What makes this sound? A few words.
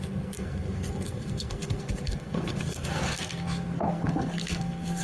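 cling film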